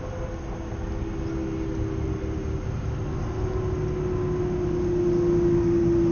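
A distant engine drone over a steady low rumble, growing louder and dropping slightly in pitch over the last few seconds, as of a vehicle or aircraft passing.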